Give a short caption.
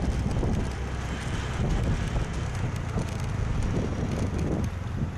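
Motorcycle ride heard from a handlebar-mounted phone: wind buffeting the microphone over a steady low rumble of engine and road, swelling and easing unevenly.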